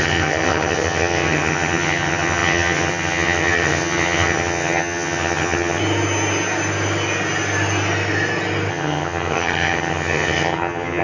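Steel rotating-drum snack roaster turning with fryums pellets tumbling inside: a steady machine noise with a low throb that pulses about once a second.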